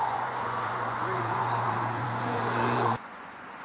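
Four-cylinder engine of a 1904 Panhard et Levassor running steadily at idle, with faint voices in the background. The sound cuts off suddenly a little over three seconds in.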